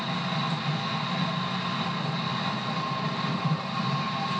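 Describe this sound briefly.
JR 211 series electric train running at steady speed, with a constant low rumble of the wheels on the rails and a steady whine from its traction motors with external cooling fans.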